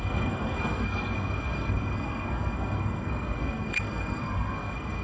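A steady, low outdoor background rumble with no clear source. A single sharp click sounds about three and a half seconds in.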